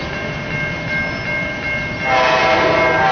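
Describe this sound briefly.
Railroad crossing bell ringing steadily as the crossing gates lower.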